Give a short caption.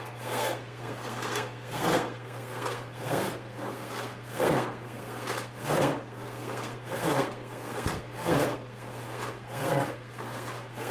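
Disston No. 7 hand rip saw (28-inch, 6 points per inch) ripping along the grain of 4/4 white oak.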